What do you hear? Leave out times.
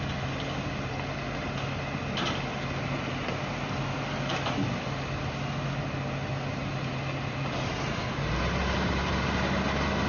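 Case CX220C crawler excavator's diesel engine running under load as the machine drives down off a lowbed trailer, with knocks and clanks from the steel tracks and undercarriage.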